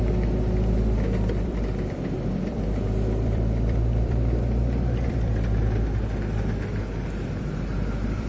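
Vehicle engine running with a steady low hum, heard from inside the vehicle.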